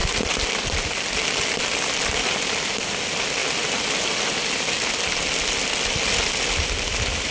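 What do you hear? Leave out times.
Steady rain falling.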